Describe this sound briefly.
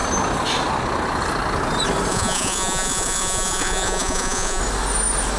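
A city bus pulling into a stop with its air brakes.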